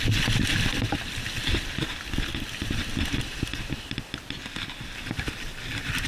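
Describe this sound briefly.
Mountain bike riding fast down a leaf-covered dirt trail: tyres running over dirt and dry leaves, with the bike rattling and knocking over bumps.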